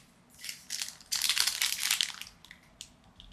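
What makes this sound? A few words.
foil wrapper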